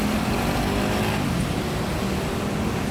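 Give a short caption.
Steady rumble of dense city road traffic, cars and motorcycles passing by in a continuous stream.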